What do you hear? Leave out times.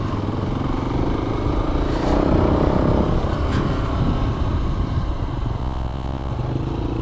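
Kawasaki KLR250's single-cylinder four-stroke engine running as the bike rides along, heard from the bike itself.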